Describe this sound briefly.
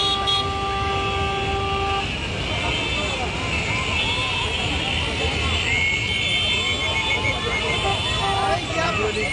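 A procession of motorcycles running.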